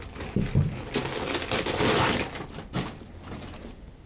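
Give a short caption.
Plastic packaging rustling and crinkling as a pair of sneakers is unwrapped and pulled out of a plastic bag.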